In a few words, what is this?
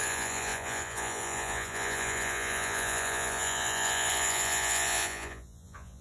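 motor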